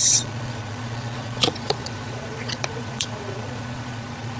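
A handful of faint, sharp clicks spread over a couple of seconds, over a low steady hum.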